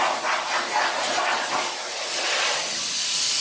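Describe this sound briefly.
CNC plasma torch (Hypertherm Powermax45 XP) cutting steel plate: a loud, steady hissing rush of the plasma arc and air jet.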